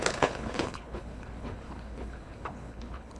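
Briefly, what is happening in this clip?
Close-miked eating sounds: a cookie being chewed and crunched, with swallows and a sip from a mug.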